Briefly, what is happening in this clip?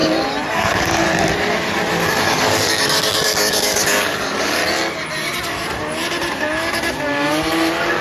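Drift cars' engines revving hard, their pitch swinging up and down again and again as the cars slide.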